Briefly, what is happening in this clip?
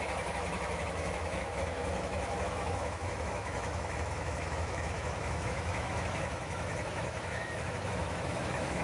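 Engines of classic cars and hot rods running at low speed as they roll past one after another, a steady low exhaust rumble with no hard revving.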